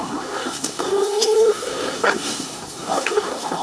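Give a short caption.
A flock of backyard chickens clucking softly while they eat, with many sharp taps of beaks pecking at food.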